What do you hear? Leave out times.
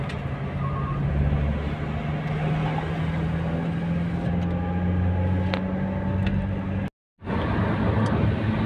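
Car running and tyre noise heard from inside the cabin.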